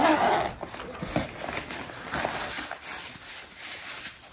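Zipper on a nylon disc golf backpack being pulled open in several short pulls, the first the loudest.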